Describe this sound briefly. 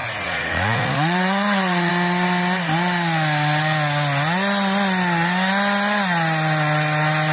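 Stihl MS 361 two-stroke chainsaw cutting through wood at high revs.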